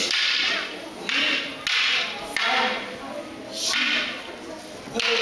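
Wooden jo staffs striking each other in a paired aikido jo kata: four sharp wooden clacks, with longer whooshing sounds around them.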